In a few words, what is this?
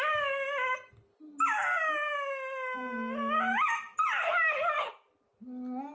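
dog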